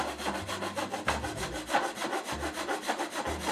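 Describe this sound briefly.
Japanese pull saw cutting a taper lengthwise along a cherry desk leg, in quick, steady rasping strokes.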